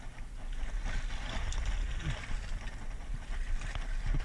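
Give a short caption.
Steady low wind rumble on an action-camera microphone, with water splashing against shore rocks as a hooked salmon thrashes at the surface. A few sharp knocks break through.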